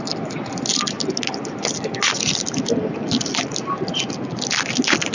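Plastic and foil trading-card packaging crinkling and rustling as cards are handled, in a string of short crackly bursts with two louder crackles midway and near the end.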